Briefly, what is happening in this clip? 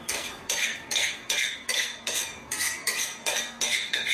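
A spoon scraping and knocking cooked oatmeal out of a saucepan into a ceramic bowl.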